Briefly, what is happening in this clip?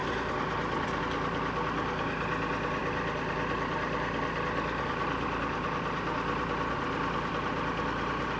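Diesel engine of a 1986 Peterbilt 310 front-load garbage truck with an Amrep Octo body running steadily while its lift arms dump a dumpster over the cab and set it back down.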